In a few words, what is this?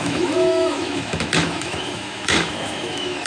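plastic parts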